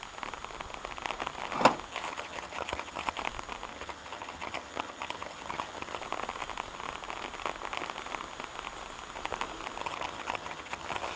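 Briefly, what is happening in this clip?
Steady patter of rain, a dense run of small ticks.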